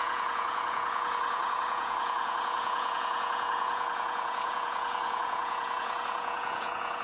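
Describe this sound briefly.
Radio-controlled model Peterbilt logging truck driving, its drive running steadily with a constant whine, with scattered clicks throughout.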